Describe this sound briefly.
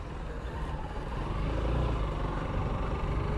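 Motorcycle ride heard from the rider's mic: a steady rush of wind and road noise over a low rumble.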